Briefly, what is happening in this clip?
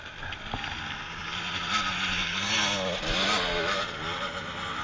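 Trail-bike engine running close by.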